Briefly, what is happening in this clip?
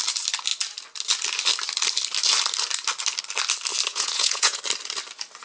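Foil wrapper of a Magic: The Gathering collector booster pack being torn open and crinkled by hand, a dense, steady crackle of sharp little crackles.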